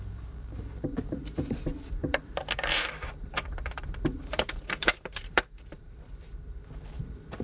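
Light metallic clicks and taps as solar module frames are handled and fitted on their mounting rack, with a short scrape about two and a half seconds in.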